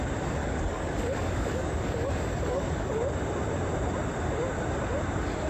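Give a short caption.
A steady background rush.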